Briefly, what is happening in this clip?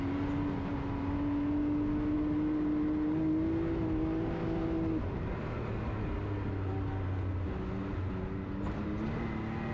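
Can-Am Maverick X3 side-by-side's turbocharged three-cylinder engine running hard on a trail.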